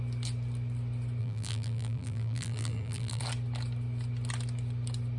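Foil wrapper of a block of cream cheese crinkling and tearing in short, sharp crackles as it is pulled open by hand. A steady low hum runs underneath.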